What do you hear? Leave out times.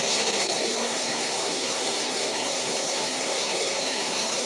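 Hoover Dual Spin Pet carpet cleaner's suction motor running steadily, a whirring hiss, while its handheld stain tool is worked back and forth over the carpet.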